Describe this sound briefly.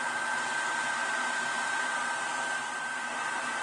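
A steady whir with a constant high whine runs throughout.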